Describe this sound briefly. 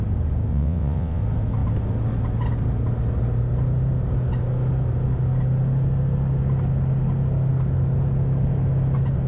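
Can-Am Maverick X3 UTV engine running while driving, its pitch rising and falling again and again as the throttle opens and closes, over a steady rumble from the dirt trail.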